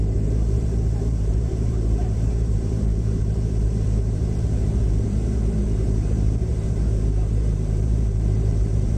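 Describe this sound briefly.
Turboprop airliner's engine and propeller running with a loud, steady drone, heard from inside the cabin.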